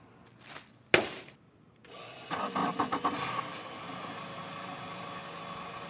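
A sharp thump, then after a brief gap a boat engine cranks in a quick run of pulses, catches and runs steadily before cutting off suddenly near the end.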